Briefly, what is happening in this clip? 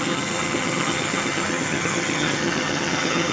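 Air compressor running steadily with a fast, even pulsing.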